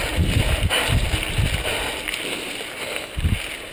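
Wind buffeting the microphone of a helmet-mounted camera on a mountain bike descending a dirt singletrack, in irregular low gusts over tyre and trail noise, with a few sharp clicks from the bike.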